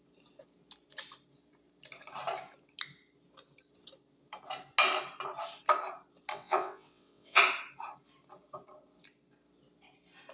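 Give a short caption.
Close-up chewing and biting of fish eaten by hand: irregular wet mouth smacks and clicks, with occasional clinks of a fork against a glass dish. A steady low hum runs underneath.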